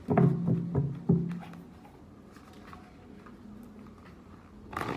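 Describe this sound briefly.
A deck of tarot cards being handled and shuffled.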